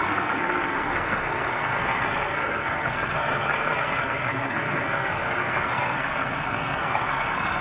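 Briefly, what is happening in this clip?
Model Class 37 diesel locomotive's sound-decoder engine running steadily, mixed with the running noise of the model train on its track.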